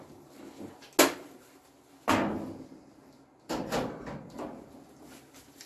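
A sharp knock about half a second in, then two heavier clunks that ring out briefly, as welding gear is handled against the steel truck bed. There is no welding arc running.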